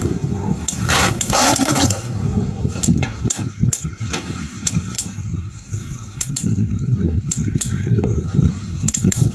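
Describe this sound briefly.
Two Metal Fight Beyblade spinning tops, L-Drago Destroy F:D and Diablo Nemesis X:D, spinning and grinding across the floor of a dish stadium, with many sharp clacks as their metal wheels strike each other.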